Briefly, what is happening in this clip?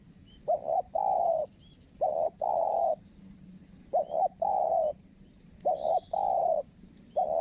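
Spotted dove cooing.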